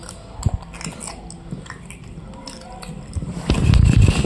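Crunchy chewing of a crisp raw vegetable stick, small crisp clicks close to the microphone. About four seconds in, a louder bump and rustle.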